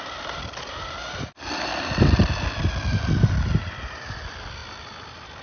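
Small electric motor of a toy remote-control semi truck whining as it drives over concrete, its pitch slowly falling. Loud low buffeting rumbles come in about one and a half seconds in and last a couple of seconds.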